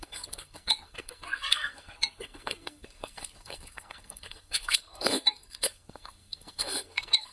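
Close-up eating sounds from a bowl of noodles: wet chewing and slurping, with many small clicks and clinks of chopsticks against the bowl, and one louder slurp about four and a half seconds in.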